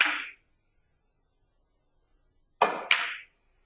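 Three-cushion carom billiard shot: the cue tip strikes the cue ball with a sharp click, and the cue ball clicks against a nearby object ball a moment later. About three seconds in, two more sharp clicks of balls colliding ring out a fraction of a second apart.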